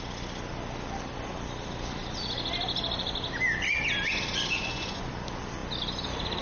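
Small birds chirping, with short whistled calls and a quick trill about two seconds in, over a steady low hum.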